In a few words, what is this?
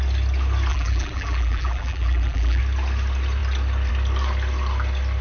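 washing machine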